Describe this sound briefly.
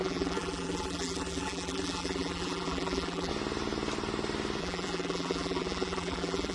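Homemade engine-driven circular sawmill running steadily as its large blade rips a waru (sea hibiscus) log into slabs.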